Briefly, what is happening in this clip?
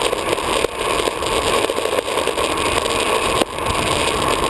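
Downhill longboard running fast on asphalt: a steady rush of wind on the board-mounted camera mixed with the roar of urethane wheels rolling on the road, with a few brief dips.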